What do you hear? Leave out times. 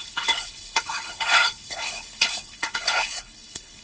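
Steel spoon scraping and clinking against a steel pan and bowl, about a dozen strokes with a metallic ring, as a hot tempering of oil, dried red chillies and curry leaves is scraped into chutney.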